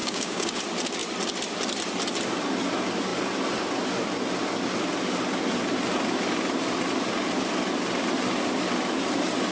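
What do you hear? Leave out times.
Banknote printing and sheet-handling machinery running.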